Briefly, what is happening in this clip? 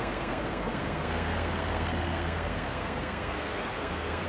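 Steady rush of sea waves washing and breaking over a rocky shore.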